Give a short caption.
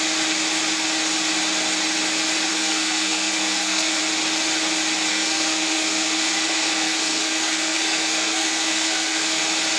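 Countertop blender puréeing a thick homemade tube-feeding blend of milk, fruit, quinoa and spinach.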